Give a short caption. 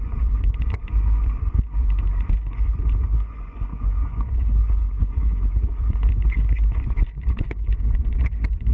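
Wind buffeting the microphone of a camera carried on a mountain bike riding a rough dirt trail, a heavy low rumble with rattling and knocks from the bumpy ground.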